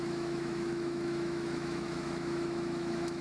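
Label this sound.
engine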